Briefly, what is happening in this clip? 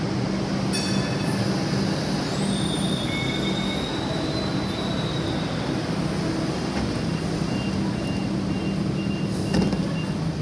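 Hong Kong Light Rail Phase 5 light rail train running into the platform and standing, with a steady low hum throughout.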